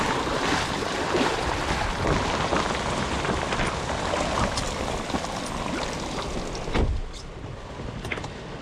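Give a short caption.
Steady rain falling.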